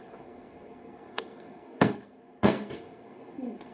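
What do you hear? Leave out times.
Plastic water bottle being flipped and landing on a table.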